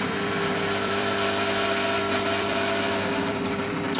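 RTI U-matic tape-cleaning machine running, winding the videotape past its cleaning tissue with a steady motor hum of several held tones. A few loud clicks come just before the end.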